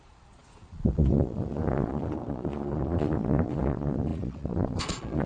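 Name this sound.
wind noise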